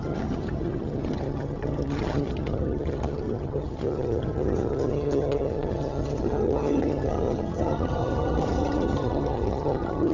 Flohmarkt Mauerpark, Berlin
Weg von der gegenüberliegenden Straßenseite zum Eingang des Flohmarktes. Straßenmusiker -> Sopransaxophon mit playback aus Brüllwürfel
Berlin, Germany